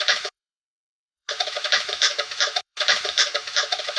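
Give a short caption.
Knife chopping quickly on a wooden cutting board.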